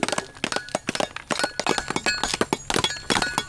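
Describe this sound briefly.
Hard woody shells of wood apples being knocked and cracked open with a wooden stick and cleaver blades by several people at once.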